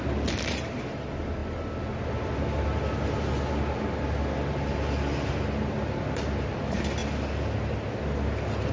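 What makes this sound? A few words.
boxes on cart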